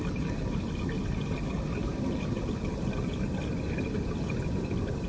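Steady running of water in a swimming pool, an even rushing noise that does not change.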